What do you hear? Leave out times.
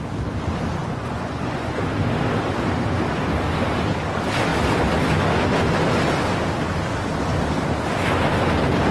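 Rough sea with wind.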